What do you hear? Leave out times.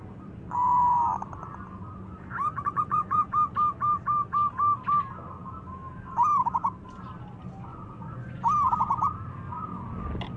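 Zebra dove (perkutut) cooing.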